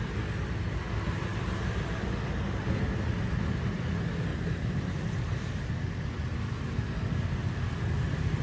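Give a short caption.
Diesel locomotive at the head of a passenger train approaching and passing close by: its engine rumble builds steadily.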